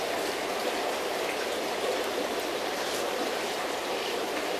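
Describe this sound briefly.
Water in a large aquarium running and splashing steadily, an even rush with a few faint ticks.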